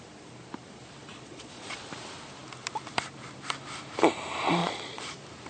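Soft, scattered crunches of packed snow from someone moving into a snow cave, with a louder breathy sound about four seconds in.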